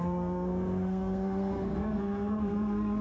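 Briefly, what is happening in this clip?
Race car engine heard from inside the cockpit at high revs. It holds a steady high pitch.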